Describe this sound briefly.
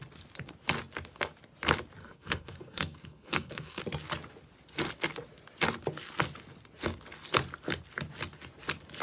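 Hands pressing and squishing thick slime in a bowl, giving dense crackling and popping made of many small crisp clicks.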